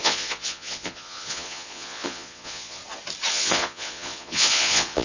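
A cardboard shipping box being opened by hand: packing tape crackling as it is peeled off, then the flaps scraping and rustling open, with two louder scrapes in the second half.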